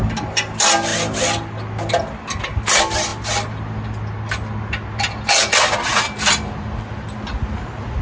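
Short scraping and rubbing noises, a few at a time about a second in, again about three seconds in, and several between five and six and a half seconds in, from an engine lift and its load being shifted by hand, over a steady low hum.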